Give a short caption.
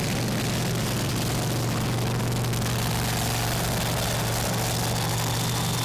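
Supercharged V8 of a top alcohol dragster idling steadily.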